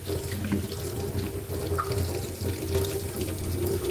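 Tap water running steadily into a stainless steel sink, splashing over spider plant roots as they are rinsed clean of soil.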